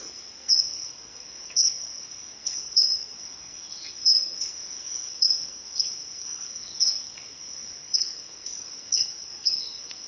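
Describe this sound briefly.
Steady high-pitched drone of insects.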